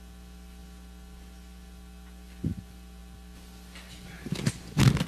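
Steady low electrical hum, with a short knock about two and a half seconds in and a cluster of knocks and rustles in the last two seconds.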